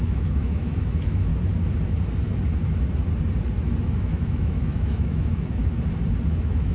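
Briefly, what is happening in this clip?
Steady low rumble inside the cabin of a British Airways Airbus A380 climbing after takeoff: engine and airflow noise from its Rolls-Royce Trent 900 turbofans, heavy in the bass and even in level.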